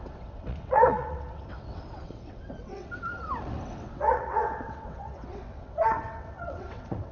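Airedale terrier barking: four separate barks, the first two sharp and loud, the last two longer and quieter.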